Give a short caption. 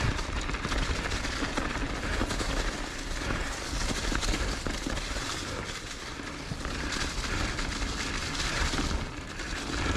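Edges carving and scraping on packed snow during a fast downhill run, with wind rushing over the microphone and the scraping swelling and easing from turn to turn.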